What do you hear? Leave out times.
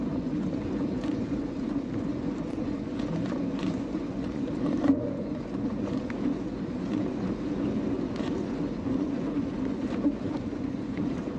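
Mountain bike ridden along a trail: steady rumble of knobbly tyres rolling over dirt, with chain and frame rattle and wind on the microphone.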